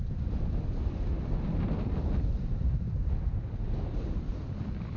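Wind rushing over a GoPro's microphone during a snowboard run, with the board sliding and scraping over snow.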